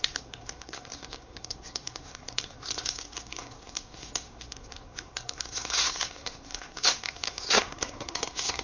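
Foil wrapper of a 1990-91 Upper Deck hockey card pack being torn open and crinkled by hand: irregular sharp crackles, loudest in the second half.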